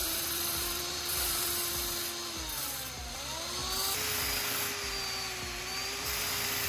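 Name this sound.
drill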